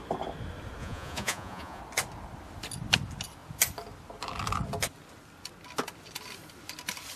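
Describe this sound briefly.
Sharp clicks and taps of a muzzle-loading rifle being loaded: a short starter is pressed and tapped to force a tight-fitting patched round ball into the muzzle of a .54 flintlock rifle.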